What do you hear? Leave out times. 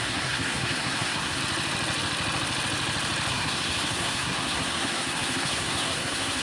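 Walking tractor's single-cylinder diesel engine running steadily as it pulls a rotary tiller through paddy mud.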